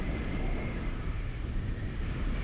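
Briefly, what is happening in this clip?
Wind noise on the camera microphone of a paraglider in flight.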